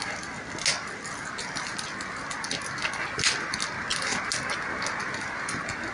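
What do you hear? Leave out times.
Small wood campfire crackling faintly: sparse, irregular sharp pops and ticks over a soft hiss.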